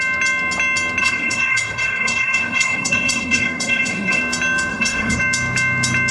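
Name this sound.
crossing bell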